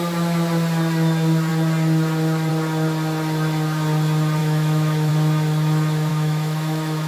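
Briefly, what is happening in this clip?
Bosch PEX 300 AE random orbital sander running at its top speed setting, its pad pressed against thick gloss paint on a door. The motor gives a loud, steady hum.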